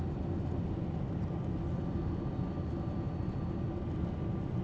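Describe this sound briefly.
Steady low cabin rumble inside a Boeing 747-400 climbing after take-off: its four jet engines and the airflow over the fuselage, heard from a window seat.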